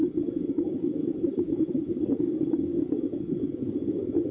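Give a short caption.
Underwater sound picked up by a camcorder in its housing: a low, steady rushing noise that steps abruptly louder or quieter a few times.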